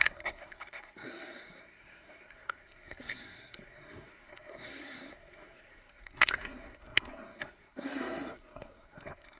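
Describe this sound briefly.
Muffled underwater water movement heard through a submerged camera.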